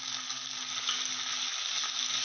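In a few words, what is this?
frying food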